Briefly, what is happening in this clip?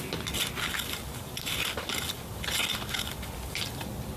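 Hand hoe digging into soil around carrots.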